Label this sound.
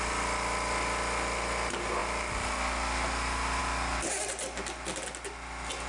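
nail gun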